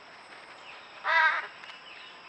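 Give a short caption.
Crow cawing.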